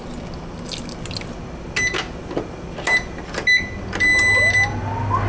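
Induction cooktop's touch controls beeping: three short beeps about one and a half, two and a half and three and a half seconds in, then a longer beep as the hob switches on. A low hum from the heating hob follows under the enamel pot.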